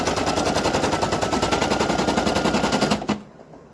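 Brother PE800 embroidery machine stitching at speed, a rapid even rattle of needle strokes over a faint motor whine, sewing down the applique fabric. It stops about three seconds in, and a single click follows near the end.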